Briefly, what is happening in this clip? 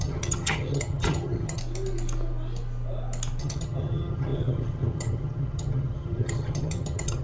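Computer keyboard keys and mouse clicks tapping irregularly as vertices are selected and moved in Maya, over a steady low electrical hum.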